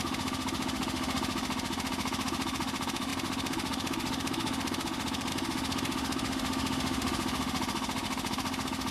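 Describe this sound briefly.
Armstrong Siddeley ASH1 single-cylinder air-cooled stationary engine running.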